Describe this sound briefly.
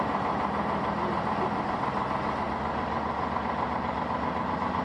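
Jelcz 120M city bus heard from inside the cabin while under way: the engine and drivetrain run steadily under road noise.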